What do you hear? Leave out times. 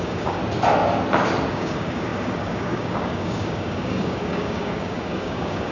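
Kitchen knife cutting a raw potato into batonnet sticks on a plastic chopping board.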